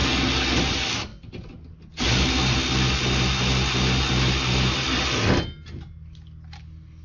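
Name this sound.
drill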